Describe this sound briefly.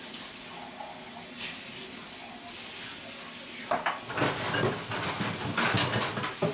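Dishes and cutlery being washed by hand in a kitchen sink, clinking and clattering against each other and the sink in several spells, over a steady background hiss.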